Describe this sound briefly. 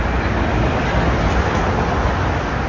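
City street traffic: a steady wash of motor vehicles running past.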